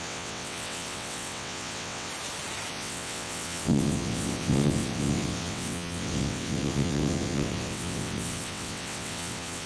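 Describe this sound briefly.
Heavy rain pouring onto paving, a steady hiss.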